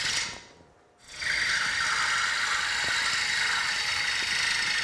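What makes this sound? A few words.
wood lathe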